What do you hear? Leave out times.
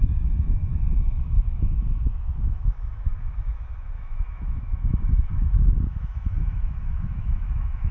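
A steam locomotive hauling a rake of coaches runs along the line some way off. Wind buffets the microphone throughout in loud, irregular low gusts that largely cover the train.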